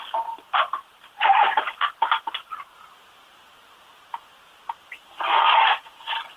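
Short, irregular bursts of rustling and light clatter from paper and craft supplies being handled and moved about, loudest about one and a half seconds in and again around five and a half seconds in.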